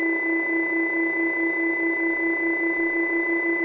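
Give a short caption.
A steady machine hum.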